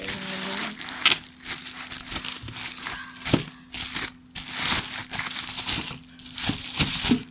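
Plastic bubble wrap crinkling and rustling in irregular bursts as it is handled and pulled open by hand, with a few sharp crackles.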